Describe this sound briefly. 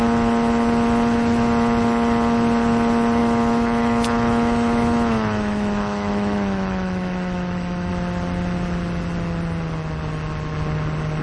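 Onboard sound of a radio-controlled T-28 Trojan model plane's motor and propeller.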